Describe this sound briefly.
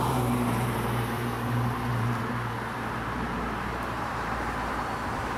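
A steady vehicle engine hum mixed with traffic noise.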